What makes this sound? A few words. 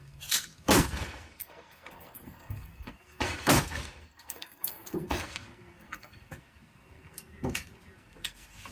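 rifle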